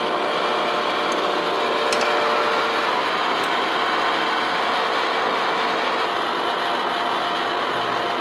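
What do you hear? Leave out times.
Lucas 441B-48 horizontal boring mill's 8-inch face mill cutting across an angle plate: a light finishing pass, 5 thou deep at a slowed feed for a smoother finish.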